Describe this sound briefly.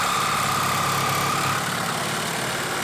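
Cordless KIMO reciprocating saw with an 18-teeth-per-inch metal blade running steadily as it saws through a metal pipe.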